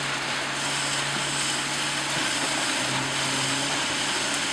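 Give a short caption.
Concrete poker vibrator running steadily while its head is worked through wet concrete among rebar: a continuous motor hum that swells and eases slightly as the poker is moved.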